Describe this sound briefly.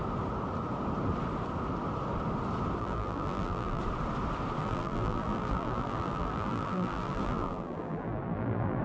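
Loud, steady rush of whitewater on a spate river.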